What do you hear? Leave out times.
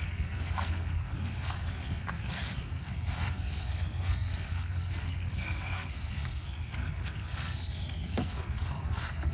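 Insects droning in a steady high tone, with chickens clucking softly and short scattered calls.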